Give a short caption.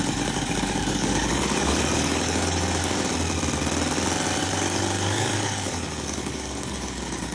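Cison miniature V-twin four-stroke engine running steadily while belt-driving a small DC generator.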